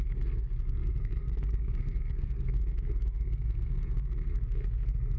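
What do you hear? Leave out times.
Engine of a small vehicle running at a steady cruise, with heavy wind rumble on a front-mounted camera microphone as it drives.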